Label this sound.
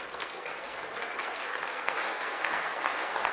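applause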